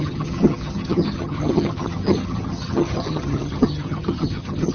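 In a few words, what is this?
guinea pig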